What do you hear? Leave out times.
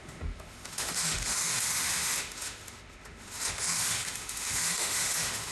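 Brother KH881 punchcard knitting machine, its carriage pushed back and forth across the needle bed knitting two-colour Fair Isle rows.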